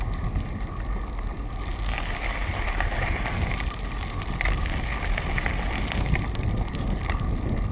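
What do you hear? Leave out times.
Steady wind buffeting on the microphone and road noise from a vehicle travelling along a rough asphalt road, with a steady thin hum and scattered clicks and rattles.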